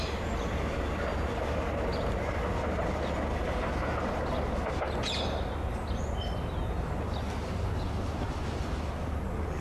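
Electric multiple-unit train moving along the track, its wheel and rail noise building to a peak about four and a half seconds in, with a sharp click, then easing off.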